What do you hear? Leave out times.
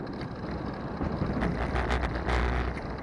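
Wind rushing over the microphone and tyre and road noise from a 2020 Trek Dual Sport 4 hybrid bicycle being ridden, a steady low rumble with gusts.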